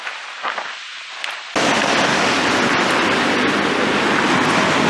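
Strong wind blowing across the microphone in a snowstorm: a loud, steady rushing noise with heavy low buffeting that starts abruptly about two seconds in. Before it, quieter outdoor sound with a few faint clicks.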